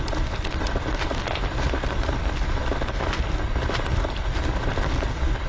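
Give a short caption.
Ambient noise soundscape played back by a Raspberry Pi noise toy.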